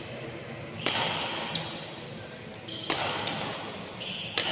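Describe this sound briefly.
Badminton rally.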